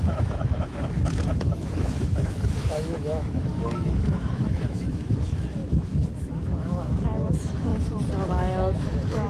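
Continuous low rumbling noise from Kilauea's erupting lava fountain, mixed with wind buffeting the microphone. Faint voices come through about three seconds in and again near the end.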